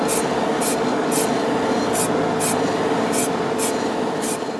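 Aerosol spray paint can hissing in short pulses about twice a second, with a steady extractor fan whirring under it in a hobby spray booth.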